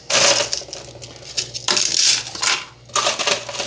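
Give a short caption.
Chunks of dry bread dropped by hand into a Walita Delta Eletrônico's plastic blender jar, landing in uneven clattering, rustling bursts as the jar fills.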